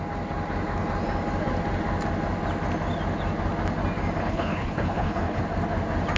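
M6-class diesel locomotive engine idling steadily with a low, pulsing note, and a single sharp click near the end.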